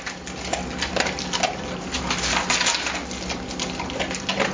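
A dog eating dry kibble from a cardboard tray: rapid, irregular crunching and the clatter of kibble pushed about on the cardboard.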